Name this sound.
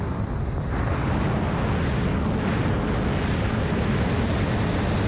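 jet ski engine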